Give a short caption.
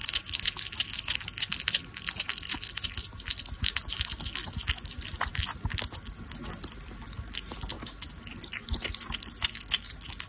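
Hedgehog chewing a quail egg, a fast, steady stream of small clicks.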